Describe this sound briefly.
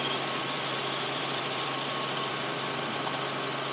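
Robinson R44 helicopter heard from inside the cabin in steady cruise flight: its six-cylinder Lycoming piston engine and rotors make an unbroken, even drone. Short high tones come and go over the drone now and then.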